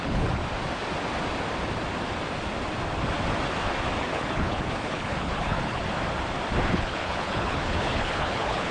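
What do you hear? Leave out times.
Steady rushing of a small mountain stream cascading over rock, mixed with strong wind gusting on the microphone.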